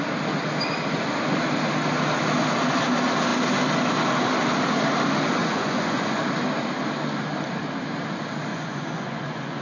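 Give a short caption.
Class 43 HST diesel power car running past close by.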